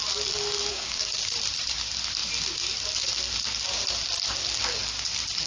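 Fried rice with egg and ham sizzling in oil in a metal wok: a steady hiss with scattered crackles.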